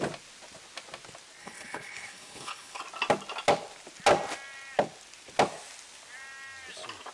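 About four sharp wooden knocks as heavy timber sill beams are worked into place, with sheep bleating three times in between.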